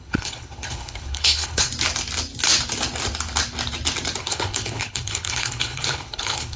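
Small plastic packaging crinkling with irregular light clicks as tiny doll accessories are handled, with a few sharper clicks about one and a half and two and a half seconds in.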